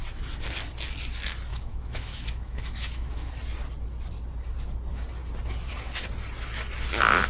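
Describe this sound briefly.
Cloth shop towel rubbing and scrubbing on the removed metal hand wheel of a White 173 sewing machine to clean off dirt: a steady run of short rubs and scrapes.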